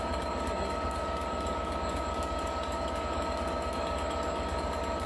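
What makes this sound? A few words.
train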